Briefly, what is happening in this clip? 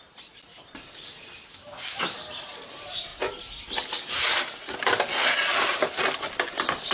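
Screws being backed out and the sheet-metal case of a small Wel-D inverter stick welder being handled and lifted off.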